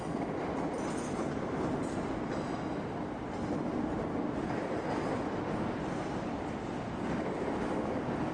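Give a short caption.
Passenger multiple-unit trains, a Class 314 electric and a Class 156 diesel, running slowly along the platforms with a steady rumble and wheels clicking over rail joints.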